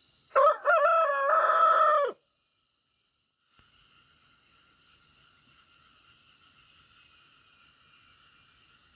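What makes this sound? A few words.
rooster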